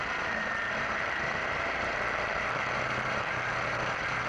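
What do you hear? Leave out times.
Suzuki V-Strom 650's V-twin engine running on the move, with steady wind rush over the bike-mounted microphone.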